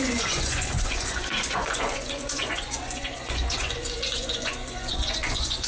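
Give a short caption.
Chunks of boiled pork scooped out of their broth with a wire skimmer in a metal pot: liquid splashing and dripping, with many small clicks.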